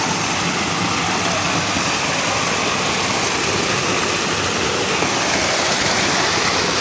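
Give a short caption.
Steady rush of a waterfall's water cascading over rocks.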